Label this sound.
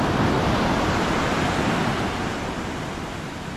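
wind and water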